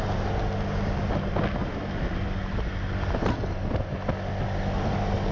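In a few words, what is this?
motorcycle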